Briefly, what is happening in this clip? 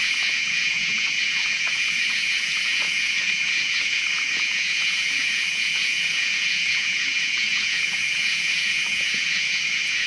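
Steady night insect chorus: a constant high-pitched buzzing trill.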